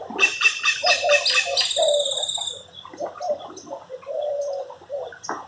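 Birds calling in the trees: a fast run of repeated chirps, then a buzzy trill about one and a half seconds in, followed by scattered shorter calls.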